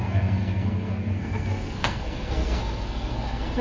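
Diesel locomotives of an iron-ore freight train running past with a steady low engine drone. About two seconds in there is a click, and the drone gives way to a lower, steadier hum.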